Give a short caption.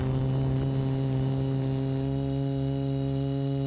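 A quadcopter's four electric motors and propellers buzzing steadily in flight, heard close from the onboard camera.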